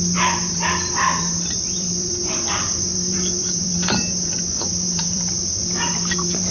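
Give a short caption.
Scattered sharp metal clicks and clinks as the aluminium cylinder head and pushrods of a small four-stroke generator engine are handled and fitted, over a steady high-pitched insect drone.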